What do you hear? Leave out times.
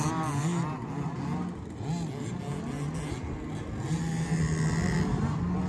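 Radio-controlled 2WD off-road buggies racing on a dirt track, their motors whining up and down in pitch as they accelerate and brake.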